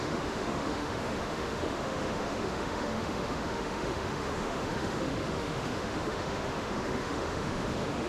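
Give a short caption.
Steady rush of a fast river running through whitewater rapids.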